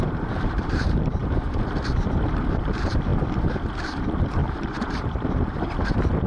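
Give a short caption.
Wind noise on the microphone and a steady rumble from a mountain bike rolling over a dirt and grass trail, with frequent small clicks and rattles as the bike goes over bumps.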